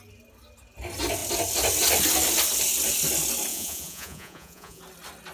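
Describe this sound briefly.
Porcupine quills rattling and rustling.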